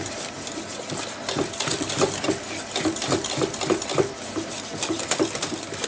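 Wire whisk beating a thick semolina-and-milk paste in a stainless steel pot: quick, rhythmic strokes of the wires scraping and tapping against the pot as the paste is cooked to a choux-like thickness.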